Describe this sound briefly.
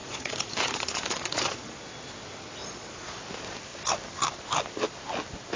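Takis rolled tortilla chips being crunched loudly with the mouth open.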